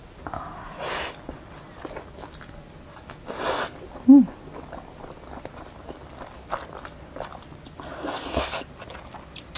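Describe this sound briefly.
A person eating jjapaghetti black-bean noodles close to the microphone.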